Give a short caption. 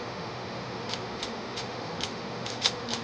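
Quick, irregular plastic clicks and clacks of a Xin Lexin stickerless 3x3 speed cube being turned during a timed solve, with a few sharper snaps among them.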